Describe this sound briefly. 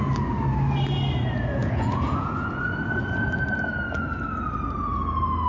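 Emergency vehicle siren wailing: a tone that rises quickly.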